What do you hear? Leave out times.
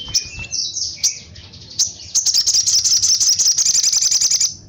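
Caged olive-backed sunbird (sogon) singing loudly in long, rapid, high-pitched trilling runs, broken by short falling whistles and quick chips.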